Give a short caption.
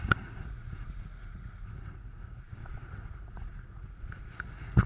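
Wind buffeting the camera microphone, with small lake waves washing against a rock shore. Scattered sharp knocks and taps sound throughout.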